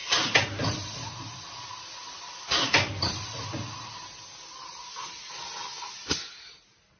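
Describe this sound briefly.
Pneumatic air tool on a compressed-air hose hissing steadily, with several sharp loud bursts as it puts plug-weld holes into the sheet metal of the radiator support.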